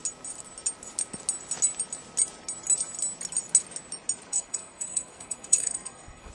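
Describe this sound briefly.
Light metallic jingling: many quick, irregular clinks of small metal pieces.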